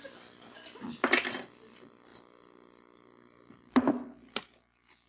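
Glassware and dishes clinking and knocking on a set dinner table in a few separate sudden sounds, the loudest about half a second in and about three and a half seconds in. A sharp click follows, then the sound cuts out entirely.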